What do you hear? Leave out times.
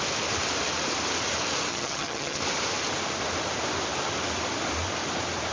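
Muddy floodwater rushing and churning as it pours through a breached river embankment, a steady loud rush of turbulent water.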